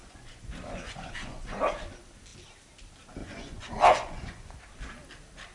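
A dog barking and yipping in play, a string of short barks with the two loudest about two seconds and four seconds in.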